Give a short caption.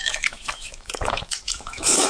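Close-up noodle slurping.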